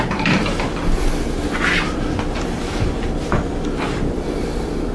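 Kitchen handling noise: about half a dozen light knocks and clicks as raw chicken strips are put into a container and utensils, among them a wire whisk, are moved about on the counter.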